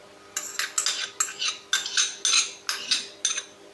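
Metal spoon scraping and clinking against bowls as thick yogurt is scraped out of a small china bowl into a glass mixing bowl: a quick run of short clinks, about four a second, starting about half a second in.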